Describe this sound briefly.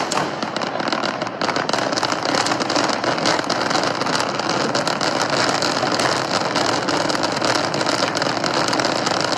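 A fireworks barrage: a dense, continuous crackling and popping from many shells and firecrackers going off together, with no letup.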